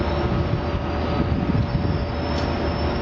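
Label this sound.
train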